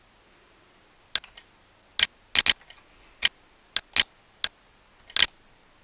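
Computer mouse clicking: about nine sharp, irregular clicks, some in quick pairs, as the simulator's controls are worked.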